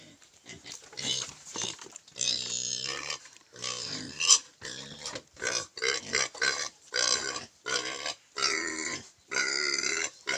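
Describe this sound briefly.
Pigs squealing at feeding time.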